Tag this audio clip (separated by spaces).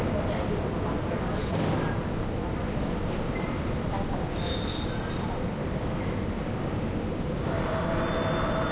Airport ambience environment field-recording people relaxing ttsvoice voice